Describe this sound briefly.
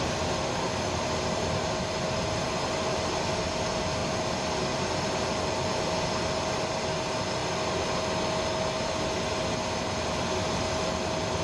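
Aero L-29 Delfín jet trainer in flight, heard from inside its cockpit: the steady noise of its single turbojet and the rushing air, with a constant whine.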